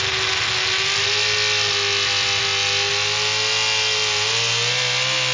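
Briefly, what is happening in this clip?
Engine of a Ford pro stock four-wheel-drive pulling truck running at high revs under full load as it drags the pulling sled.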